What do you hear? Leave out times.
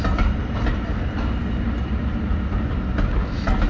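Heritage diesel train running along the line: a steady low rumble with many short clicks and squeals over it.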